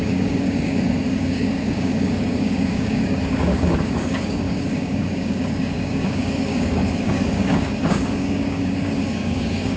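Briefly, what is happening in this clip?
Hyundai Robex hydraulic excavator's diesel engine running steadily under working load while the bucket digs into an earth bank, with a few short knocks as it strikes soil and rock.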